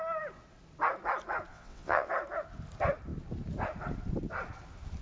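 Parson Russell terrier puppies yipping and barking in rough play: a high, bending yelp at the start, then quick runs of short barks, two or three in a row.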